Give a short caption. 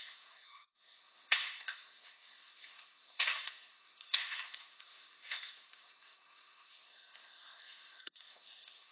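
Steady, high-pitched insect chorus, broken by sharp knocks at irregular intervals.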